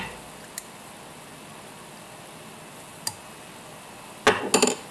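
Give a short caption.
Small metal fly-tying tools clinking and rattling at the vise while the thread is whip-finished at the fly's head.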